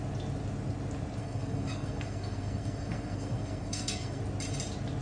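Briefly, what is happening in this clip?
Breadcrumb-coated hammour fillets shallow-frying in hot oil in a frying pan.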